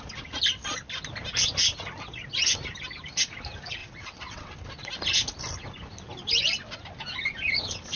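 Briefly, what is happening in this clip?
Hens clucking low in the background while small finches give many short, high chirps. Quick fluttering splashes come from finches bathing in a shallow water pan.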